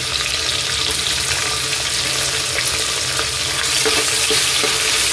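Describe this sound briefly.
Sliced onions sizzling and crackling in hot oil in an aluminium pressure cooker, with a steady patter of tiny pops.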